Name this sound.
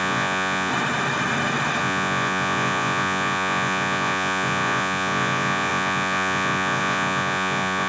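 tractor engine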